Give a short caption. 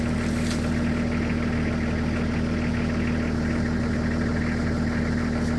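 Vehicle engine idling steadily.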